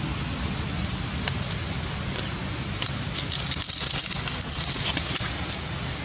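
Dry fallen leaves and twigs crackling, a run of sharp crackles that starts about two and a half seconds in and fades about two seconds later, over a steady low background rumble.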